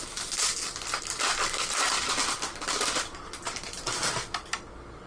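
Foil wrapper of a Topps Chrome jumbo card pack being torn open and crinkled: a quick run of sharp crackles that stops about four and a half seconds in.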